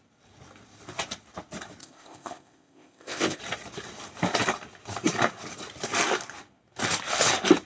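Crinkly wrapping rustled and crumpled by hand as an item is unwrapped. Faint at first, it grows louder and busier from about three seconds in, with a brief pause near the end.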